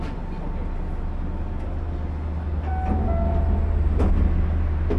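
Steady low hum of an Osaka Monorail train standing at a station, heard inside the driver's cab. About three seconds in, a brief tone steps down in pitch. A sharp click follows about a second later, and another comes near the end.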